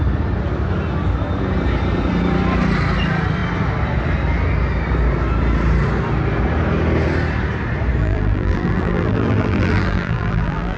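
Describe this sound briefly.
Street traffic: small motor scooters passing close by over a steady low rumble.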